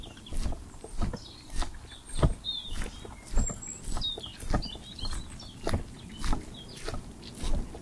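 Walking footsteps on a path, a steady pace of about two steps a second, with small birds chirping now and then.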